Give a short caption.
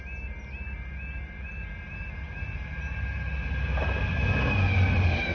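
A level crossing's warbling two-tone alarm sounds as a Class 66 diesel locomotive passes.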